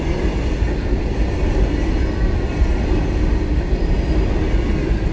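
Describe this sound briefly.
Indian Railways goods train of covered boxcars rolling past: a steady loud rumble and clatter of wagon wheels on the rails.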